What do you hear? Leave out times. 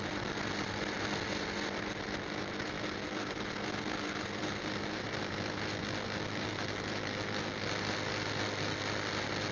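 Motorcycle engine running steadily at highway cruising speed under a constant rush of wind and road noise.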